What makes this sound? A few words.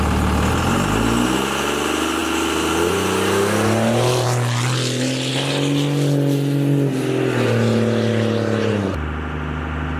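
diesel engine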